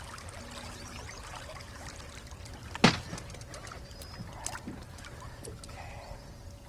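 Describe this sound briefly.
Water lapping and trickling around a boat's side, over a faint steady hum.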